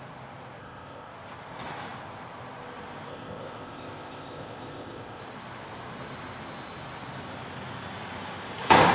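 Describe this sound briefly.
Mack front-loader garbage truck engine and hydraulics running as the forks lift a steel dumpster over the cab and tip it into the hopper.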